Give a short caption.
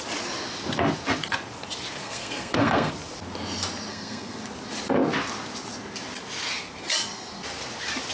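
Plastic tubs, lids and a putty knife knocked and scraped while thick epoxy fairing compound is stirred, scooped out and worked on a mixing board.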